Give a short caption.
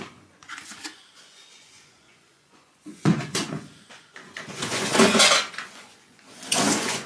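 Sheet-metal parts of a stripped-down microwave oven clattering and scraping as they are handled and moved, in several separate bursts.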